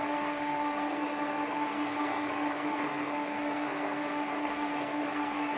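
Heater collar making machine running steadily: a constant motor hum with a regular high metallic ticking, about three a second, from its turning rollers.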